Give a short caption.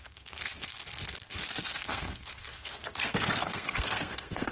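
Brown packing paper and plastic parts bags crumpling and crinkling as a cardboard box is unpacked by hand, in irregular bursts with short pauses between them.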